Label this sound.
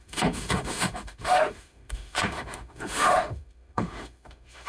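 knife chopping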